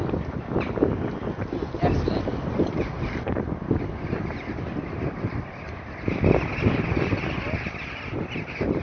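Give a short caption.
Wind buffeting the microphone in uneven gusts.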